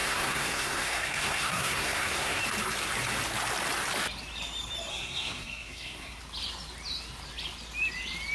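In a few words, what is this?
fountain, birds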